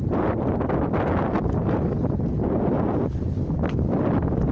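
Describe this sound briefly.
Wind buffeting the microphone: a loud, steady rumbling noise.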